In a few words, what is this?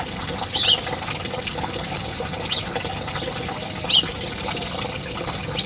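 house sparrow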